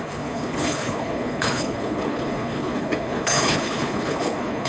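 A metal ladle clinking a few times against a steel pot and a plate as boiled drumstick pieces are lifted out, the sharpest clink, with a brief ring, about three and a half seconds in. A steady faint hiss lies under it.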